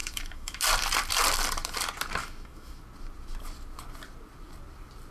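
Foil wrapper of a 2017-18 Panini Chronicles basketball pack being torn open and crinkled by hand. The loudest tearing starts about half a second in and lasts about a second and a half, then quieter rustling follows.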